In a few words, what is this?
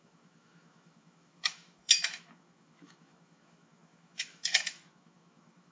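hand tools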